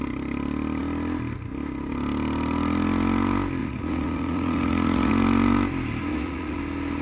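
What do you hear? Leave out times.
Vehicle engine heard on board while riding.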